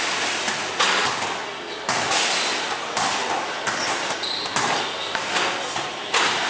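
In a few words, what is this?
basketball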